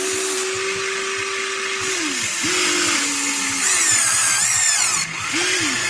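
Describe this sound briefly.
Huina RC excavator's electric motors whining as the boom, arm and bucket move.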